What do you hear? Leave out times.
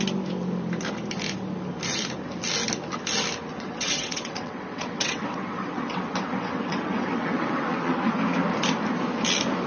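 A ratchet socket wrench clicking in repeated strokes as the wheel nuts are run on and tightened on the refitted front wheel of a car. An engine sound with a steady pitch.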